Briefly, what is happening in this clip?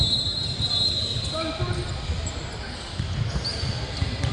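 Basketball game in a large gym: a ball bouncing on the hardwood court as players dribble, with sneakers squeaking and players' and spectators' voices calling out across the hall.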